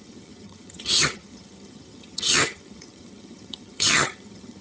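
A kitten sneezing three times, about a second and a half apart.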